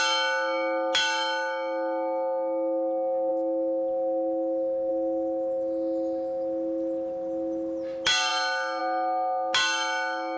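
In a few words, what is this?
church bell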